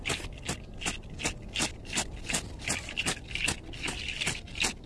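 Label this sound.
herb bundle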